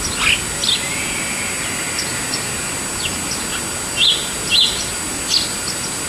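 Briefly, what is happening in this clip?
Small birds chirping.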